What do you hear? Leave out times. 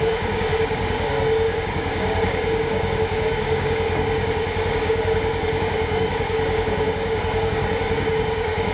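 Polaris General XP 1000 side-by-side's twin-cylinder engine driving.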